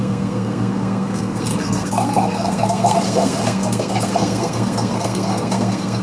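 Red wine poured from a glass bottle into a stemmed wine glass, a gurgling liquid pour starting about one and a half seconds in and lasting about five seconds. A steady low hum sits underneath.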